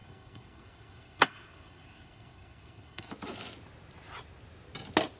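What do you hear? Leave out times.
Kitchen knife cutting an onion into wedges on a cutting board.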